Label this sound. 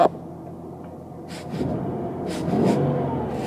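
car engine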